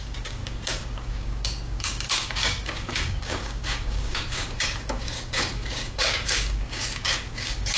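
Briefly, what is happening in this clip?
Scissors cutting a folded half of a 2-liter PET plastic soda bottle in two along its crease.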